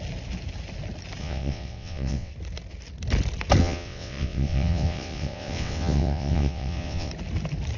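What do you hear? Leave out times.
Bicycle riding over a dirt trail covered in dry leaves: tyres crunching and the bike rattling.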